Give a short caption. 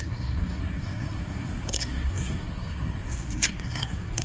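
Tarot cards being handled and shifted on a cloth: scattered light clicks and rustles of card stock.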